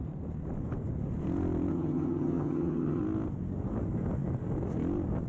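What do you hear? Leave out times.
Dirt bike engine heard from on board, revving hard and dropping back again and again as the throttle is opened and closed over the course, with short knocks from the rough ground.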